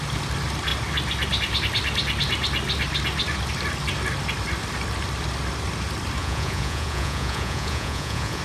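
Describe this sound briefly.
Steady trickle of running water from a swimming pool.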